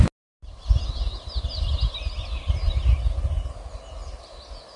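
A small songbird singing a run of quick, high, twittering notes, fading out about three and a half seconds in, with a few softer notes near the end. Wind rumbles on the microphone underneath.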